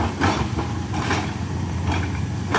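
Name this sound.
excavator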